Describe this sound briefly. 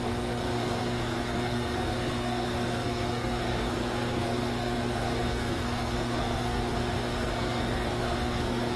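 Steady electrical mains hum over a constant hiss.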